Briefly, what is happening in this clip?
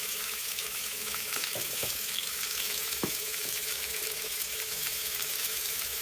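Eggs frying in oil in a skillet: a steady, unbroken sizzle.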